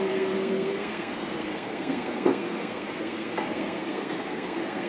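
Steady whirring hiss of a running fan, with a couple of faint clicks about two and three seconds in.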